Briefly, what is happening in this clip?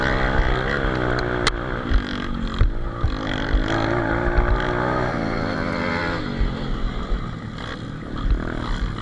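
Pit bike engine racing hard at close range, its pitch climbing and falling back over and over as it runs up through the gears and backs off.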